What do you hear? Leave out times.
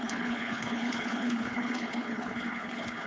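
HO scale diesel switcher model locomotive running slowly along the track.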